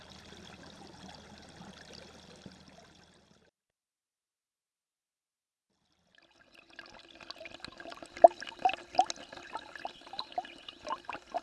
Millennium Park, Chicago, IL, USA - Crown Fountain - Below Ground
Recorded with Zoom H4N with external hydrophone. The clip consists of three clips with different hydrophone placement as below:
1. Hydrophone was placed below ground in the 3/4" black granite gap where water drains in the basin, around 2-3 inches below the water surface.
2. Hydrophone was placed at the same location, but just beneath the water surface.
3. Hydrophone was placed below ground, in the gap between the metal grate directly under the waterfall and the black granite tile.
2 June 2017